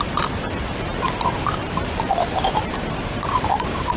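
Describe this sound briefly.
Close-miked mouth sounds of eating a chocolate umbrella: soft, irregular wet smacks and clicks of lips and tongue while sucking and chewing the chocolate off its plastic stick.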